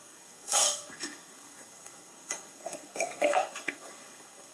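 SO-DIMM memory modules snapping into the latches of a mini PC's memory slots: one sharp click about a second in, then a cluster of smaller clicks and taps around three seconds in.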